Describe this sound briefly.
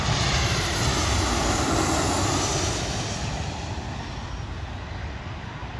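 Boeing 737-800 jet on approach to land, its CFM56-7B turbofan engines growing louder as it passes low overhead.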